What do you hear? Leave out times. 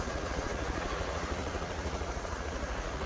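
Small turbine helicopter running on the pad.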